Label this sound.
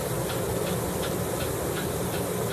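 display motor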